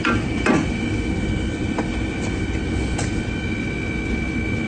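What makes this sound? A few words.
electric motor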